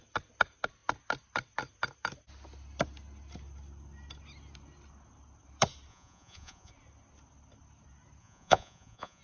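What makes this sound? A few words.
axe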